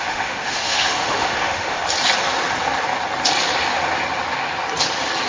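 Rice-flour ring murukku deep-frying in oil in a metal kadai: a steady sizzle, with a louder crackle about every second and a half.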